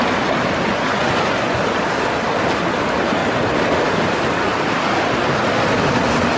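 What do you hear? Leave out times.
Sea surf washing and churning against a rocky shore, a steady rush of water.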